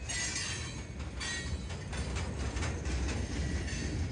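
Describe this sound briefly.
Freight cars rolling past on a curve: a steady rumble of wheels on rail, with high-pitched wheel squeal coming and going several times and some rattling.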